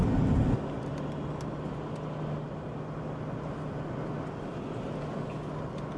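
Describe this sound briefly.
Driving noise heard from inside a 4WD's cabin.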